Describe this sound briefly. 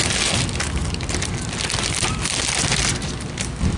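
Clear plastic sleeves crinkling and rustling as they are handled and set down, in a run of crinkles that come and go.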